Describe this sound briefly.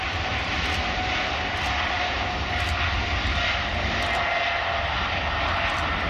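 Boeing 777-200ER's twin jet engines running loud and steady as the airliner rolls along the runway, a whine in the noise slowly falling in pitch.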